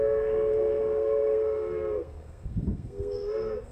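Steam locomotive's chime whistle, a 1882 Dubs & Company 4-4-0: a long multi-note blast that cuts off about two seconds in, then a short blast about a second later, part of a grade-crossing whistle signal. Low rumble underneath.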